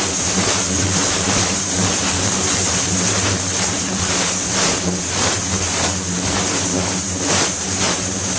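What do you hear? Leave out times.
Ultrasonic tank running with the water in it agitated: a steady hiss of churning, cavitating water over a low hum, with two high-pitched whining tones held throughout.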